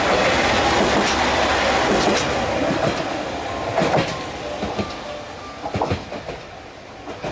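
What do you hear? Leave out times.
Single-car HOT7000 diesel railcar passing through a station at speed. Its engine runs, and the wheels clack over rail joints.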